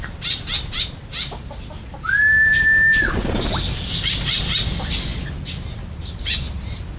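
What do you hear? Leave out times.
Black-winged stilts bathing in a shallow pond, splashing and flapping their wings in the water, with short high bird chirps scattered through.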